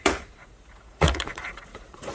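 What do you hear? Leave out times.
Cardboard model-kit boxes being handled against a shelf: several sharp knocks.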